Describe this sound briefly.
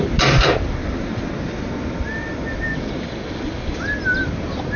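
A few sharp clicks and knocks over a low background hiss.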